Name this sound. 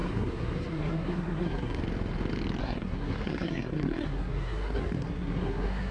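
engine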